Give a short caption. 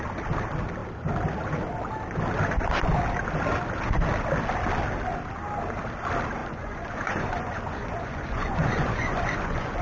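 Wind buffeting the microphone and small waves lapping against a rocky shoreline.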